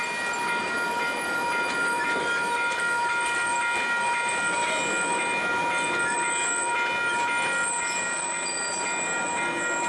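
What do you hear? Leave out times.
GO Transit train of bilevel coaches rolling past, wheels running over the rails with a steady, high-pitched squeal held throughout.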